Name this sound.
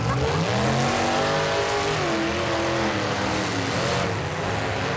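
car engine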